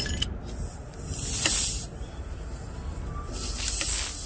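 Air hissing out of a punctured tire around a nail as it is worked loose with pliers, in two bursts: one about a second in and one near the end.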